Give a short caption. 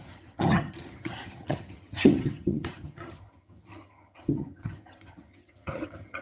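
A dog at rough play with a toy.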